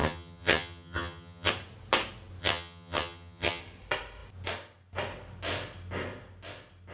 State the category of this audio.
Sound effects > Human sounds and actions